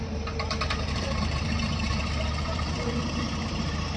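Hyundai crawler excavator's diesel engine running steadily while it works the arm, with a quick run of sharp clicks or clanks a little under a second in.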